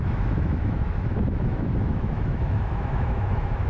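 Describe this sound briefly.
Steady wind rush over the microphone of a camera on a road bike moving at race speed.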